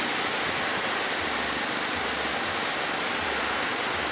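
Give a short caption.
Heavy surf: a steady, unbroken rush of breaking waves and churning water.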